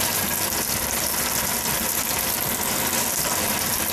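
Beef pieces sizzling steadily on an electric grill plate, over a constant low mechanical hum.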